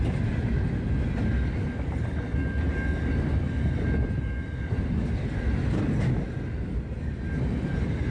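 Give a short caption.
Aurizon intermodal freight train passing close by: a steady heavy rumble of container wagons with irregular sharp clacks as the wheels cross rail joints, and a thin steady high-pitched wheel squeal through much of it.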